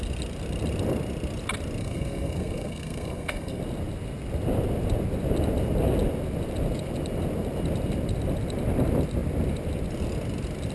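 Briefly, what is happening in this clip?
Wind noise buffeting the microphone of a camera held out from a moving bicycle, with a few faint clicks and rattles from the bike.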